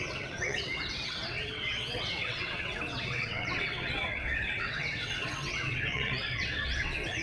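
Caged white-rumped shamas singing at once: a dense, unbroken run of fast, overlapping whistles and chirps.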